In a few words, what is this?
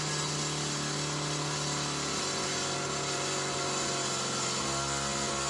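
power tool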